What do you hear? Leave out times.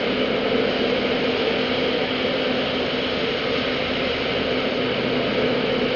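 Observatory dome shutter drive running as the shutter slides open: a steady mechanical hum with a constant tone.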